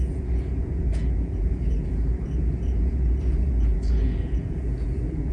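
Steady low rumble of background noise picked up by a lapel microphone, with a faint click about a second in and another about four seconds in.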